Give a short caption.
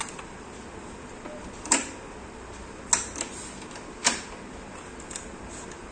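Mechanical clicks and clunks of the Akai CS-M01 cassette deck's piano-key transport buttons and cassette door being worked while the tape is stopped: scattered single clicks.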